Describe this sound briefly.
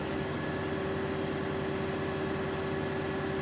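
Concrete mixer truck and frog concrete pump running as concrete is discharged into the pump hopper: a steady, loud engine drone with a held mid-pitched tone over it.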